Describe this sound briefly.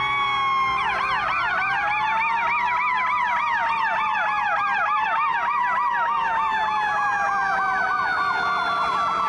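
Several emergency-vehicle sirens sounding at once as fire trucks pass.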